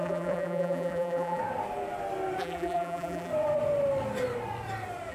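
Tokyu 9000 series electric train's VVVF inverter and traction motors heard from inside a motor car, several tones falling slowly in pitch as the train slows, with running noise beneath.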